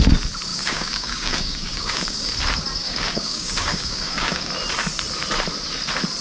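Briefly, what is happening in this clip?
Footsteps on a dirt path with a steady high-pitched buzz behind them.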